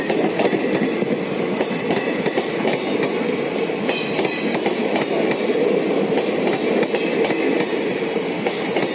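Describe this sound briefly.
Indian Railways passenger coaches rolling past close by: a steady rumble of wheels on rail with a rapid clickety-clack of wheels over rail joints.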